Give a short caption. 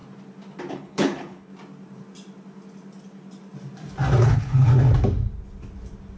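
Kitchen handling sounds: scattered light clicks and knocks of things being moved and set down.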